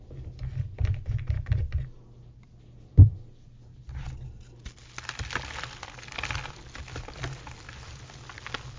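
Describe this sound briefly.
Soaked gym chalk reforms squished and crushed between wet hands: soft crumbling and crackling.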